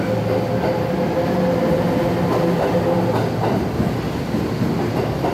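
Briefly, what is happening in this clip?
Kintetsu limited express train (sets AL12 and AT57) pulling out of an underground station. Wheels click over rail joints as the cars pass.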